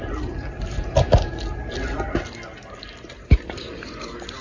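A fork working creamy fettuccine Alfredo in a plastic takeout container: soft wet squishing and small clicks, with a sharp knock about a second in and another a couple of seconds later.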